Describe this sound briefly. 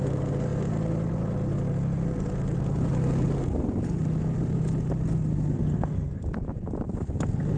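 TVS NTorq 125 scooter's single-cylinder engine running as the scooter pulls away from a standstill and rides slowly along a rough lane, the engine note rising and falling slightly with the throttle.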